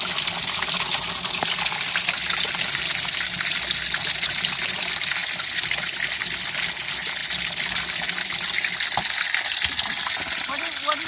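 Water pouring steadily out of a six-gallon Atwood RV water heater tank as it is drained. There is a single sharp click about nine seconds in.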